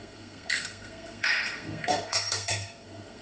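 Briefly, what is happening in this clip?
Eggs being cracked against a glass bowl and opened by hand.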